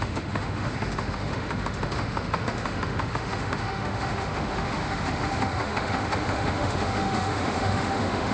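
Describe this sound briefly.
Automatic hot-drink dispensing machine running as it fills a paper cup.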